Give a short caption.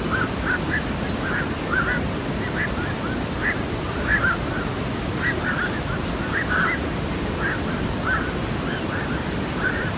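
Chorus of many herons and storks calling from a roosting colony in trees.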